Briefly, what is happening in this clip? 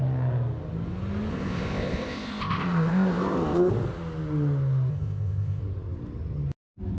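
Several cars drive past one after another, their engines revved up and down in repeated rising and falling sweeps.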